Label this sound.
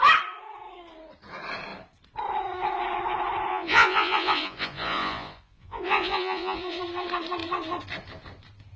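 dog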